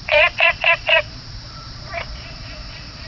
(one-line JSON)
{"title": "青蛙ㄚ 婆的家, Taomi Ln., Puli Township - Frogs chirping", "date": "2015-08-12 04:56:00", "description": "Frogs chirping, Insects called, Small ecological pool", "latitude": "23.94", "longitude": "120.94", "altitude": "463", "timezone": "Asia/Taipei"}